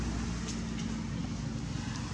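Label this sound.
vehicle engine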